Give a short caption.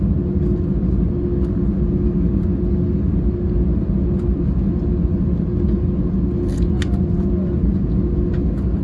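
Cabin noise of an Airbus A320-216 taxiing on its CFM56 engines at low thrust, heard from a seat behind the wing: a steady rumble with a constant low drone tone.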